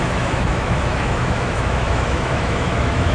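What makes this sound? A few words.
truck engine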